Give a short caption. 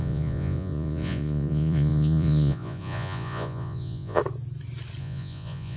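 Steady high-pitched insect buzz, from crickets or cicadas.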